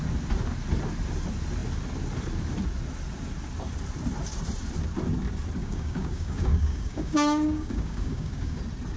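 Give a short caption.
Narrow-gauge train in motion: a steady rumble and rattle of the carriage running on 2 ft gauge track behind a Baguley-Drewry diesel locomotive.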